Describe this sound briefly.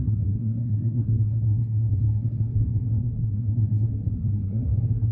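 Steady low rumble of an Airbus A330-900neo's engines and airflow heard inside the passenger cabin as the airliner descends on approach to land.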